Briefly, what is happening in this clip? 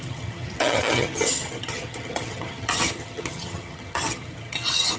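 Steel spoon stirring thick bread halwa in a metal pot.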